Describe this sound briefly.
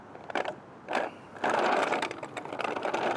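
Wheels of a four-wheel furniture dolly rolling over a curb ramp on concrete.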